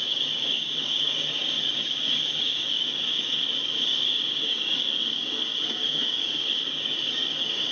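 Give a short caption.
A freight train's cars, covered hoppers and tank cars, rolling steadily past, with a continuous high whine riding over the rolling noise; heard through the live train cam's playback speaker.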